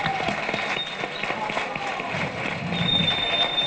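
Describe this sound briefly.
Audience applauding, with crowd voices mixed in.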